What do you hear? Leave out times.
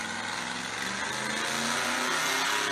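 1983 Dodge D150 pickup running with open headers and no exhaust: a steady idle.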